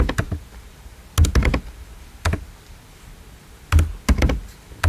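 Typing on a computer keyboard: short runs of key clicks with pauses between, as numbers are entered into a line of code.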